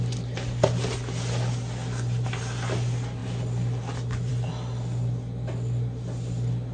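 Plastic sleeve of a rolled diamond-painting canvas rustling and sliding on a wooden tabletop as it is laid down and smoothed flat by hand, with a sharp tap about half a second in. A steady low hum runs underneath.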